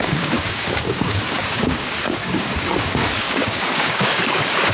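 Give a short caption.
A horse wading across a shallow, rocky river: steady splashing and sloshing of water.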